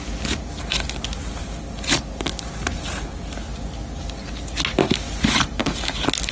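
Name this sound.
slime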